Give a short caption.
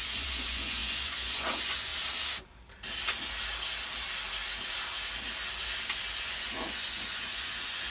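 Airbrush spraying paint.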